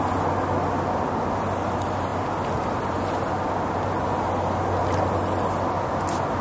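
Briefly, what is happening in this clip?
Steady outdoor background noise: an even hiss with a low steady hum underneath and no distinct events.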